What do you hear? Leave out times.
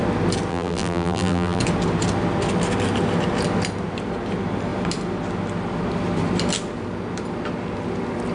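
Kitchen knife filleting a skipjack tuna on a plastic cutting board, making irregular clusters of short sharp clicks and scrapes as the blade cuts along the backbone and meets the board. A steady low hum runs underneath.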